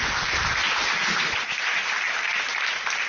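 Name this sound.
applause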